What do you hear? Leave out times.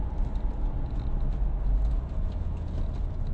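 Subaru WRX STI's turbocharged 2.5-litre flat-four engine running steadily as the car drives along, with tyre and wind noise.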